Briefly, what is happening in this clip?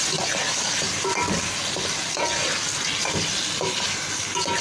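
Chicken curry and onion-tomato masala sizzling in oil in a metal pot.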